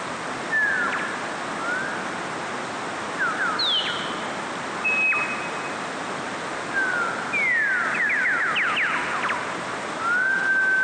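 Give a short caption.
Mountain stream rushing steadily over rocks, with birds chirping and whistling over it in short, quick calls scattered throughout.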